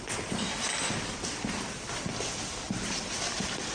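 Footsteps on a hard floor, a series of uneven knocks at about walking pace, with a short rustle about a second in.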